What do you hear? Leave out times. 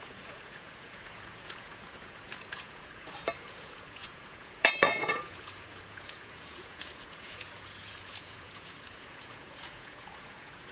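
Steady flowing-water noise, like a small stream trickling.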